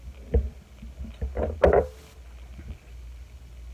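Handling noise from makeup items being put down and picked up: a dull thump about half a second in, then rustling and one loud knock just before two seconds in.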